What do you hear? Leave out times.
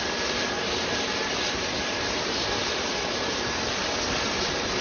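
A parked Lockheed C-5 Galaxy's jet turbine running steadily.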